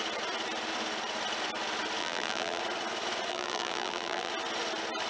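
The engine of a Snapper LT11 garden tractor running steadily as the tractor is driven along.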